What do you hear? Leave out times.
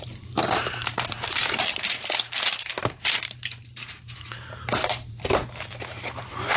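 Cardboard trading-card hanger box being slit with a box knife and torn open: irregular scrapes, crinkling and sharp snaps.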